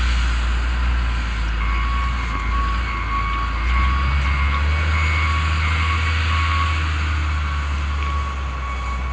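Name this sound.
wheel loader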